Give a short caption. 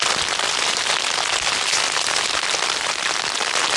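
Heavy rain falling steadily as a dense hiss.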